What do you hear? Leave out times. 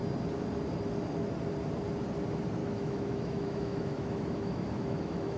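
Steady jet engine noise in flight: an even, constant rush with a steady hum running through it, as heard from an airliner seat beside the engine.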